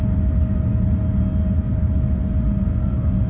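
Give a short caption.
Boeing 787-9 jet engines spooling up for takeoff, heard from inside the cabin.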